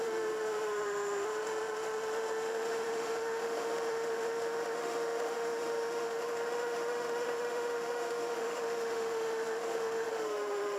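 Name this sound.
RC airplane motor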